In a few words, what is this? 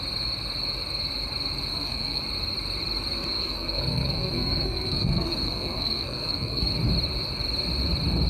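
thunder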